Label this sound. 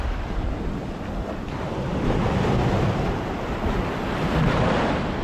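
ocean waves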